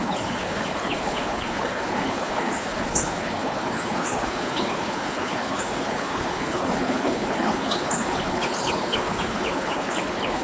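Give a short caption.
Backyard ambience: a steady low hum of background noise with scattered short, high bird chirps.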